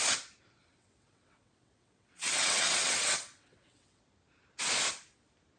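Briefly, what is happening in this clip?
Aerosol can of charcoal dry shampoo spraying in five short hissing bursts.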